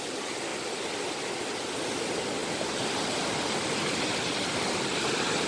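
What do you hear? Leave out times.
Ocean surf breaking and washing up a sandy beach: a steady rushing that slowly grows a little louder.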